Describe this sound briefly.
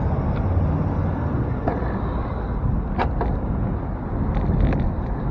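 City street traffic.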